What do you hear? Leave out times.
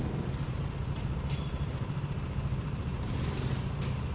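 Small go-kart engines idling, a steady low drone with a few scattered clicks and knocks.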